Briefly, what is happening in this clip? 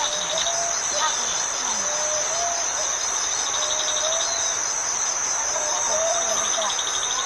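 Outdoor insect chorus.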